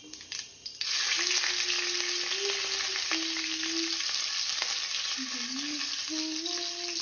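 Green chillies dropped into hot oil in a kadhai: a sudden loud sizzle starts about a second in and keeps on steadily.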